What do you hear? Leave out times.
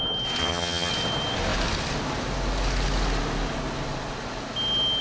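An old school bus's carbureted engine runs loud and rough.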